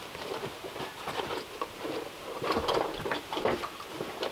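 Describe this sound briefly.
Scattered knocks and footsteps on wooden boards.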